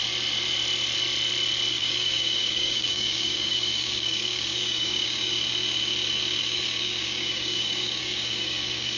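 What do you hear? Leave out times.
CNC wood lathe cutting a wooden spindle: a steady high machine whine over the hiss of wood being cut away.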